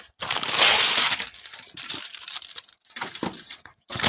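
A sheet of aluminium foil crinkling as it is handled and crumpled by hand, loudest in the first second and a half, then quieter scattered crackles.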